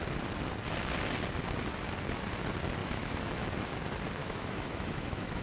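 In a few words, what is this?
RC plane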